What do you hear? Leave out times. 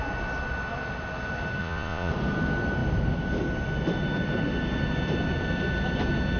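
Steady high whine over a low rumble from a Boeing 737 MAX's running auxiliary power unit in the tail.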